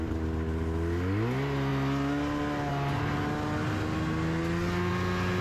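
Yamaha snowmobile engine under throttle, driving out of slush where it had been stuck. The engine runs steadily, revs up about a second in, then holds at the higher speed.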